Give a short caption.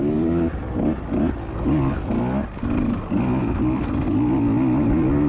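Husqvarna TE150 two-stroke enduro bike engine revving up and down continuously under riding, the pitch rising and falling with every throttle change and the sound dropping briefly each time the throttle is shut.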